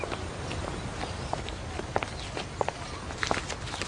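Footsteps walking on an outdoor path, a run of short, irregular steps over a steady background of outdoor ambience.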